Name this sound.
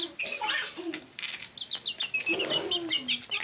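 chicken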